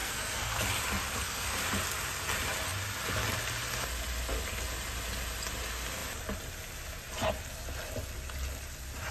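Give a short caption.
Beef strips and broccoli stir-frying in a nonstick pan.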